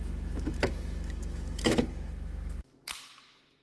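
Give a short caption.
A vehicle idling with a steady low hum, over it a few sharp clicks as the loose, broken side mirror is moved by hand.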